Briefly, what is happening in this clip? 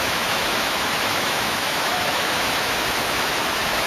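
Steady, loud rush of water from a flowboarding sheet-wave machine, its jets driving a thin sheet of water up the padded slope and throwing up spray.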